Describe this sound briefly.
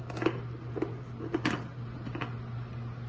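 Clinks and knocks as a ceramic bowl is set down on a marble countertop and a plastic mini chopper's bowl and lid are handled.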